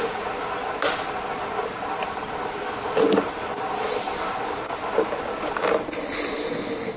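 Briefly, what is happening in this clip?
Insects trilling, a steady high-pitched drone, with a dozen or so sharp clicks scattered through it and a few short high chirps in the latter part.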